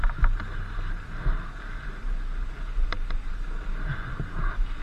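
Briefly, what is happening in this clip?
Inmotion V8 electric unicycle being ridden along a path: a steady rumble and hiss of tyre and air noise on the microphone.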